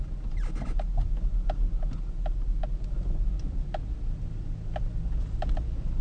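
Truck running, heard from inside the cab: a steady low engine and road rumble, with short squeaks or ticks coming at irregular intervals every half second to a second.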